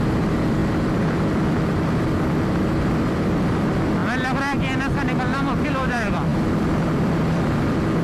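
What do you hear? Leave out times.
KTM RC 390's single-cylinder engine running hard at a steady high speed, mixed with heavy wind rush on the microphone.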